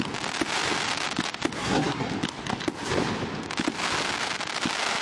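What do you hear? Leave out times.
A 145-shot mine and barrage firework cake firing continuously: a dense, unbroken crackle from crackling stars over a steady run of shots.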